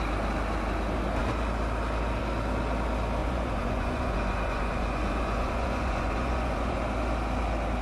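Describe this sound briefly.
Heavy diesel engine of earthmoving machinery running steadily at a constant speed, deep and even.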